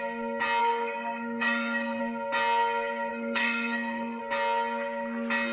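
Church bell ringing, struck about once a second, each stroke ringing on into the next.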